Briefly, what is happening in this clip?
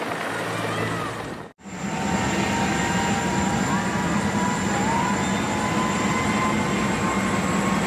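Bell 412EPI helicopter running.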